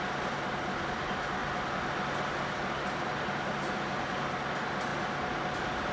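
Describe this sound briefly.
Heavy-duty wrecker truck's diesel engine running steadily, a constant rumble with a steady whine over it and no change in speed.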